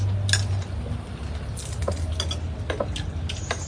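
Irregular light clicks and taps of chopsticks and spoons against bowls and plates during a meal, over a steady low hum.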